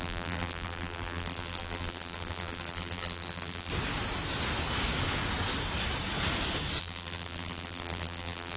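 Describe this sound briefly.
Union Pacific auto rack freight train rolling past at speed: a steady rumble of wheels on rail.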